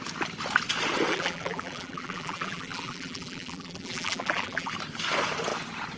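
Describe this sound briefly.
Shallow muddy water splashing and sloshing as a man wades and gropes with his hands for fish, in irregular short splashes.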